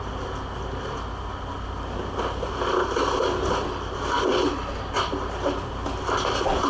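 Heavy cardboard shipping boxes being handled and torn open by hand: after a quiet stretch, scattered rustles, scrapes and tearing noises from about two seconds in.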